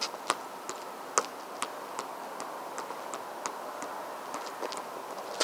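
Football being juggled on the head: a string of light taps, about two or three a second, faint, with a quicker cluster of taps near the end.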